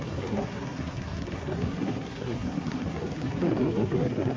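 Motorboat engine running, with wind buffeting the microphone; the rumble grows a little louder in the second half.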